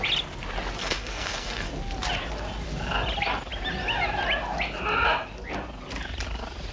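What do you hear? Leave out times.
Dense jungle soundscape: many short bird chirps and animal-like cries, one after another, over a steady low rumble.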